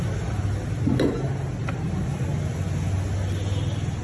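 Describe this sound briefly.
Heavy cleaver chopping a country chicken on a round wooden block.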